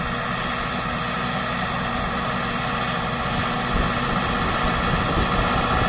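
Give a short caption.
Valtra BM100 tractor's diesel engine pulling a 40-disc offset harrow under load, a steady drone that grows steadily louder as the tractor approaches.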